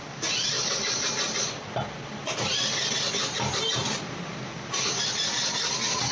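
Heavy cleaver chopping mutton ribs on a wooden butcher's block, a few sharp chops. Under the chops runs a loud, harsh machine noise that starts abruptly about half a second in, breaks off twice and comes back.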